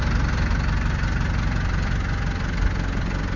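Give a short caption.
Farm tractor's diesel engine running as it pulls up towing a flat wagon.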